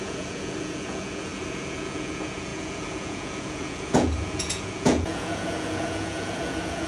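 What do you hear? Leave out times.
Metal-turning lathe running with a steady hum and whine.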